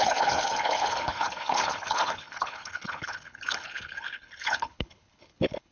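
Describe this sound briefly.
Water poured from a jug into the clear plastic water tank of a De'Longhi Nespresso Inissia coffee machine.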